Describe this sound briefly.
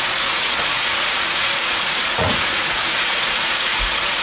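Sauce of mushrooms and sun-dried tomatoes sizzling in a frying pan: a steady, fine hiss, broken by scattered short knocks.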